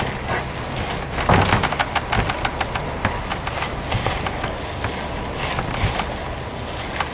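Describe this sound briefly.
Hands squeezing and kneading a moist meatloaf mixture in a stainless steel bowl: irregular wet squelching and crackling.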